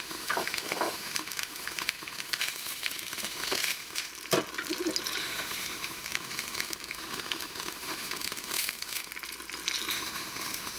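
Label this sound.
frying meat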